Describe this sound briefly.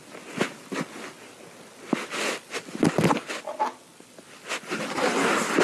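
Scattered clicks and knocks of a plastic highlighter being flipped and handled.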